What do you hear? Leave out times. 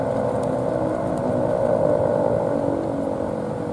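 Single-phase Federal Signal 3T22 outdoor warning siren winding down after its alert signal.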